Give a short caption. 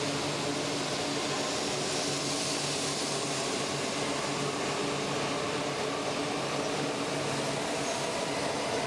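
E4 series Max double-decker Shinkansen pulling out and gathering speed, a steady running noise with a motor whine slowly rising in pitch as it accelerates past.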